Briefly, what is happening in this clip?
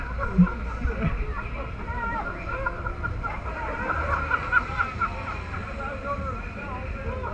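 Outdoor race-side crowd noise with indistinct voices.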